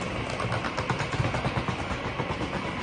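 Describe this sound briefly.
Meitetsu electric express train pulling out of an underground station, its running noise building as it gathers speed toward the listener.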